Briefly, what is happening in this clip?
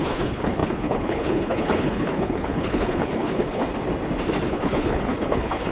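JR Freight container train of Koki flat wagons rolling past, a steady rumble with wheels clacking over the rail joints.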